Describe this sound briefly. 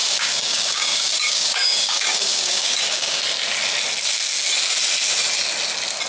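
Wagyu beef tenderloin cubes sizzling in fat on a steel teppanyaki griddle, with a knife tapping the steel.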